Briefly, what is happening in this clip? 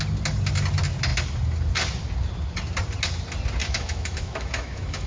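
Case steam traction engine standing fired up, smoke at the stack: a low rumble with many irregular sharp clicks and ticks, a few of them louder.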